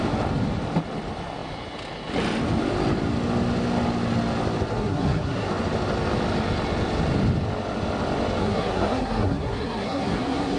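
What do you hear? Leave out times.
Mooney M20J's fuel-injected four-cylinder Lycoming engine on a hot start, heard from inside the cabin.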